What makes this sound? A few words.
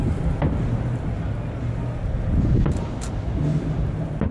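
fireworks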